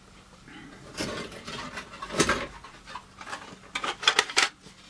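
Plastic model-kit parts being handled: a rustle starting about a second in, then sharp plastic clicks, with a quick run of clicks and clatter near four seconds.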